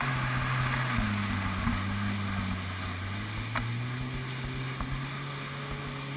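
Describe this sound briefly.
Jet ski engine running under way, with water spray and wind rushing past.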